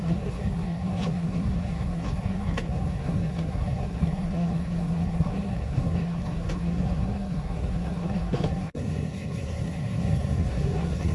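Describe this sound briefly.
A steady engine-like drone, as of an engine idling, with a few light clicks scattered through it.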